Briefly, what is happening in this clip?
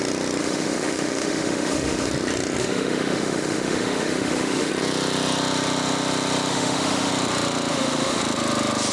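Earthquake Victory rear-tine tiller's Viper 212cc single-cylinder engine running steadily as the tiller works the garden soil.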